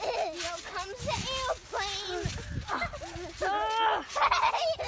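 Children shrieking, squealing and laughing in high voices with no clear words, over sharp knocks from bouncing on a trampoline mat.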